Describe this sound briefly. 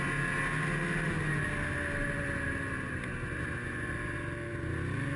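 Snowmobile engine running under way, its pitch climbing and dropping several times as the throttle is opened and eased off.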